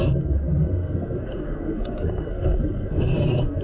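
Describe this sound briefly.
Scuba diver's regulator underwater, picked up through the camera housing.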